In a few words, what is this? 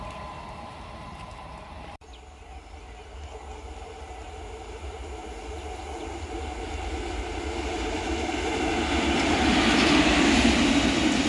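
freight train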